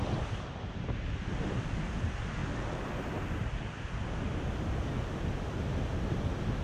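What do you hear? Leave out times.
Shallow surf washing in and out over a sandy beach, with wind buffeting the microphone.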